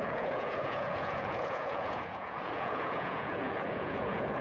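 Dassault Mirage 2000 fighter flying past overhead; its SNECMA M53 turbofan makes a loud, steady jet noise, with a brief slight dip about two seconds in.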